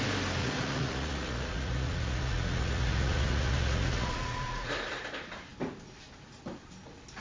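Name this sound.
car exhaust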